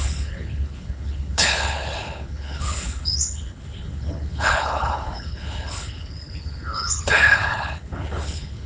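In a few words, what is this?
breathing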